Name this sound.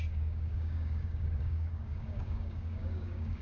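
boat engine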